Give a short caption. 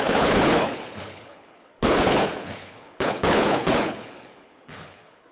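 Pyro Art Hati fireworks battery firing: about a dozen loud bangs at irregular intervals as its shells burst overhead, each trailing off in an echo.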